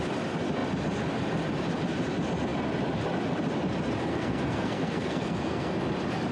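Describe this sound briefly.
Freight train of tank cars rolling past: steel wheels running on the rails in a loud, steady rumble.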